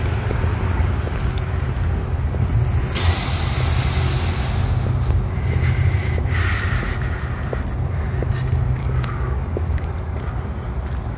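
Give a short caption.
Outdoor ambience: a steady low rumble of road traffic.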